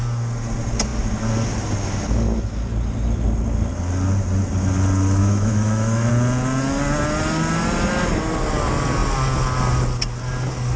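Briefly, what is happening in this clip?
Rotax Max Evo 125cc two-stroke kart engine heard onboard at racing speed, its pitch climbing as it accelerates along each straight and dropping as the driver lifts off for the corners, several times over.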